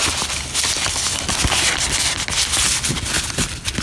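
Paper-wrapped adhesive bandages rustling and crinkling as they are handled and gathered into a stack, with many small, scattered ticks.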